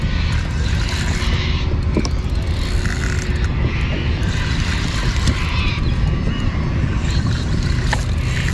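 Wind rumbling steadily on the microphone, with water sounds from around the kayak coming and going over it.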